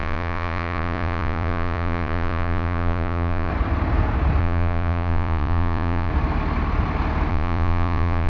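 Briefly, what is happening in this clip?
A large engine running steadily at idle, with an even hiss over it that holds without a break.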